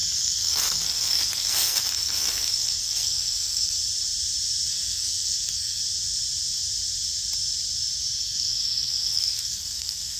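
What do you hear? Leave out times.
Steady, high-pitched drone of an insect chorus.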